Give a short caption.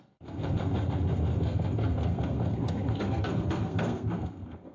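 A 14-year-old Modena front-loading washing machine with an unbalanced load.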